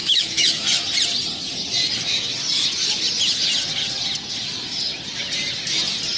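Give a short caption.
Morning chorus of many birds chirping and twittering without a break.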